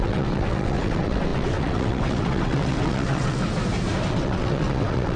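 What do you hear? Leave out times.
Steam locomotive cab noise at speed: a loud, steady rumble and clatter of the running engine and wheels on the track.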